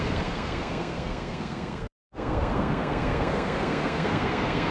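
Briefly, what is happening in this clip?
Sea surf breaking and washing up a pebble beach, a continuous rushing of foam over stones that swells and eases with each wave.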